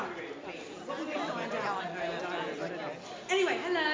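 Speech: voices talking in a large hall, overlapping chatter in the middle, with a single voice louder again near the end.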